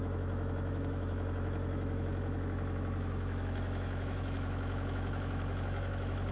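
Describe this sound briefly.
Ferrari Cromo K60 AR Rev compact tractor's engine running steadily at low speed, heard from the driver's seat.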